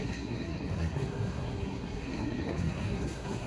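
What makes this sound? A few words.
freight train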